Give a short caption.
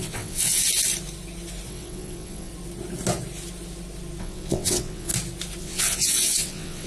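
Kitchen scissors snipping through soft yeast dough, a few separate cuts with sharp clicks of the blades and two brief rustling snips. A low steady hum runs underneath.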